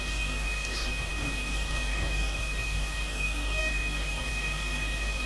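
Steady electrical mains hum with several faint constant high-pitched whine tones, the noise floor of the recording, with a faint click about half a second in.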